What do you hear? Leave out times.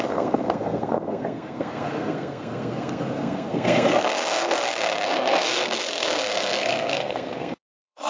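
Car engines revving and driving past across a parking lot, their pitch repeatedly rising and falling.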